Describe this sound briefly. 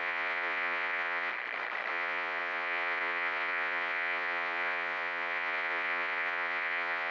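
Steady hiss of television static, even and unchanging throughout.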